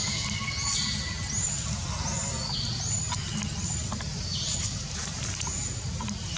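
A high-pitched call that steps up in pitch, repeating a little more than once a second, over a steady low rumble, with a few sharp clicks.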